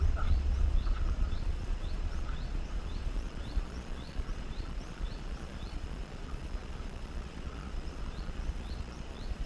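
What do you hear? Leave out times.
Open-air ambience.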